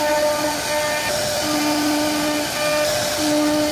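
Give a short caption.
CNC wood-carving machine's spindle whining as it carves wood.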